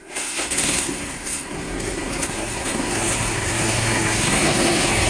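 Motor scooter's small engine comes on about half a second in and runs steadily, growing louder over the next second or so.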